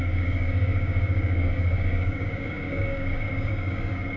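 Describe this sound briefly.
Wheel loader's diesel engine running steadily, heard from inside the cab as a low drone with a thin, steady high whine above it; the engine's level rises and falls a little as the machine works.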